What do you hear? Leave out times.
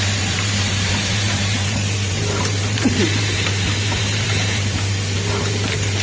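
An automatic bimetal contact riveting machine running: a steady low hum over an even hiss.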